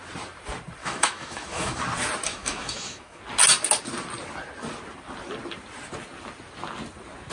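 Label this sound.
rifle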